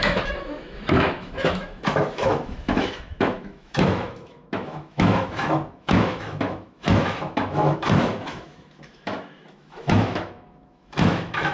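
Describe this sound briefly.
KA-BAR 1245 tanto knife stabbed over and over into a car door's sheet-metal skin.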